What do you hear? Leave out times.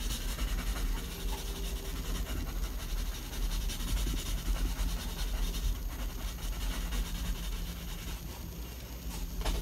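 Koh-i-Noor Triograph 2B graphite pencil scratching steadily on paper as a sphere is shaded in with continuous back-and-forth strokes.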